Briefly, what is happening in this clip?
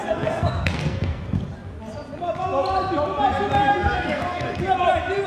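Players' voices calling out in a large indoor sports hall, over the thuds of a futsal ball being kicked and bouncing on the wooden floor.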